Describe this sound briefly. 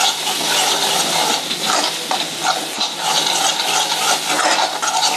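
Metal spoon stirring and scraping a thick spiced masala paste around a steel kadai, with quick scrapes and clinks over the sizzle of the paste frying in oil.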